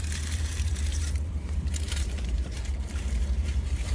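Paper food wrapper rustling and crinkling in short bursts as it is handled, over a steady low hum.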